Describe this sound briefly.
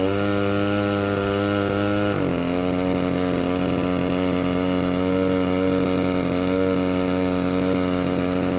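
Radio-controlled model biplane's small engine running steadily.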